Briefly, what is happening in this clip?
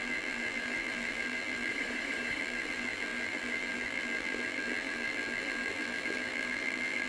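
Planetary stand mixer's motor running steadily at one speed, a constant whine, kneading a cake dough.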